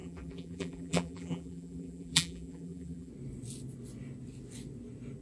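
A few light clicks and knocks from a power plug and cord being handled and pushed into a mains socket, the loudest about two seconds in, over a faint steady low hum.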